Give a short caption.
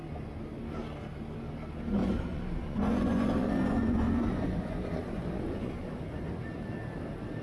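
CF Moto 520L ATV's single-cylinder engine running under way.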